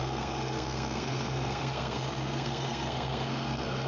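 Belarus tractor's diesel engine running steadily under heavy load as it pulls a loaded earth trolley out of soft ground, with an even, unchanging note.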